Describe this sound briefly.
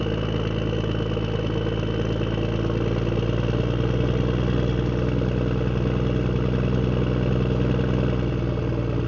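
Motor vehicle engine driving away.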